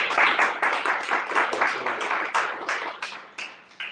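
Applause from a small live audience, the separate hand claps distinct, dying away near the end.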